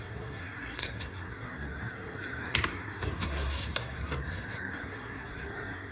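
Hands wrapping and tying a thin cord around a paper-wrapped package: scattered light clicks and taps, with paper and cord rubbing, over a steady low hiss.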